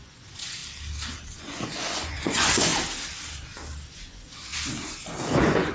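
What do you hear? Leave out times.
Large cardboard box being handled and shifted on a stone floor: rustling and rubbing of cardboard under the hands.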